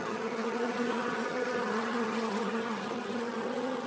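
Insects buzzing: one continuous low drone with a slight waver in pitch.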